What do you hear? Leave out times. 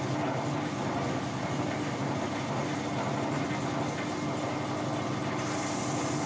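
Electric buffing motor running steadily with a cloth buffing wheel, a metal dish part held against the spinning wheel for polishing: a steady hum over a rushing hiss.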